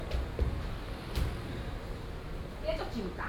建國市場, Taichung City - Walking through the old market
Walking through the old market, Traffic Sound